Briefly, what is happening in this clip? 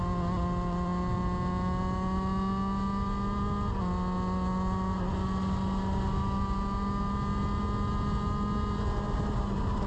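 Honda CR125 two-stroke shifter kart engine running hard at high revs.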